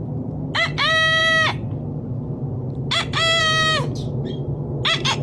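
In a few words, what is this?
rooster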